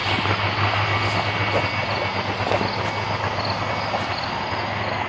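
Bullmastiff gnawing on a chew toy: faint, scattered clicks and crunches of teeth working on the toy.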